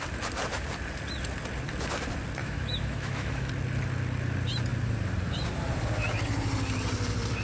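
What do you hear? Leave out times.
Road traffic and wind rumbling on the microphone while riding a bicycle beside a busy road, with a few sharp clicks.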